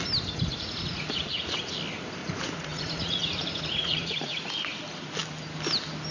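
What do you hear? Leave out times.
A chick peeping over and over in distress while held in a mangrove monitor's jaws: many short, high, arched peeps.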